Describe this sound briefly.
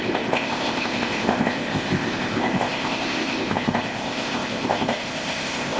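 TGV high-speed trainset passing at speed.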